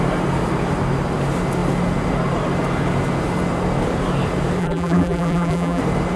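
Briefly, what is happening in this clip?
Steady city background noise: a constant low hum under distant traffic.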